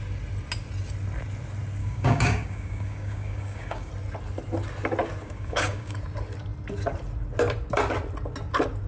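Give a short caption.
Metal ladle clinking and scraping against a stainless steel pot while pieces of pork are spooned over and stirred.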